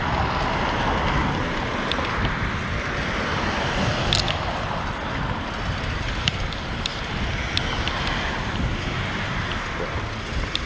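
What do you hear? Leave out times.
Steady wind rumble on the microphone of a camera riding on a moving fixed-gear bicycle, with a few faint, sharp clicks here and there.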